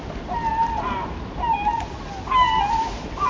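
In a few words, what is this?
gull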